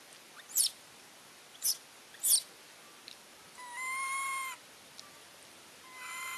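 Young macaque crying: three very short, high squeaks that fall steeply in pitch, then a longer whining call about four seconds in and a shorter, rougher one near the end.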